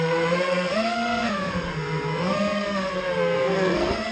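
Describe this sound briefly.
5-inch FPV miniquad's brushless motors and propellers whining, the pitch swinging up and down with the throttle.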